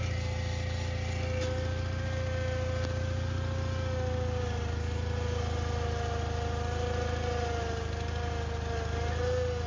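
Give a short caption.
International Cub Cadet 782 garden tractor's Kohler twin-cylinder engine running steadily under load while plowing. A high whine rides over its rumble, wavers and dips.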